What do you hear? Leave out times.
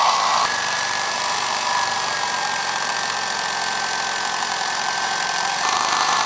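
Electric reciprocating knife running as its blades saw through a thick slab of upholstery foam.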